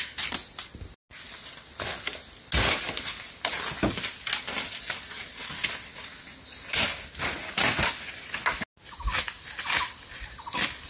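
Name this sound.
knocking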